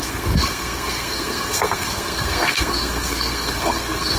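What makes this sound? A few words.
cricket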